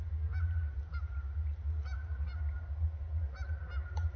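Geese honking in a string of short calls, about six over a few seconds, over a steady low rumble. The sound cuts off suddenly near the end.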